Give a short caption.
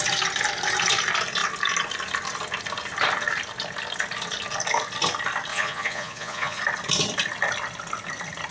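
Water poured from a bowl splashing and trickling onto a perforated stainless-steel colander. Now and then a soaked lentil dumpling drops onto the steel.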